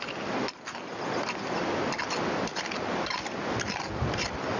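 A small hand pick scraping and clinking against gravel and stones as it digs sediment out of a crack under a boulder, in irregular sharp strokes a few a second.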